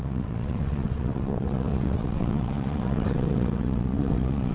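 Vespa S125 scooter's single-cylinder engine running as it rolls slowly at low speed, a steady low rumble that grows slightly louder.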